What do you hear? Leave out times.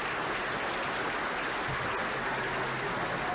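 Auditorium audience applauding: many hands clapping in a dense, steady patter.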